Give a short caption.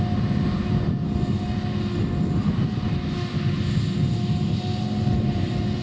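Claas Jaguar self-propelled forage harvester running under load, chopping rye and blowing it into a trailer, with a JCB Fastrac tractor running alongside. A steady, loud engine drone with a constant high whine on top.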